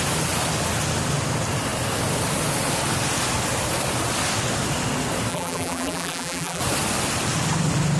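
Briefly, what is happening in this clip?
Motor vehicles driving through floodwater: a steady wash of churning, splashing water with engines running underneath.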